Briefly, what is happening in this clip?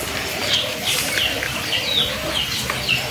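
Birds chirping.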